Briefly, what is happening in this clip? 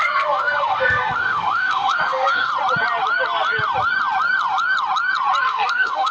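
Emergency vehicle sirens sounding close by.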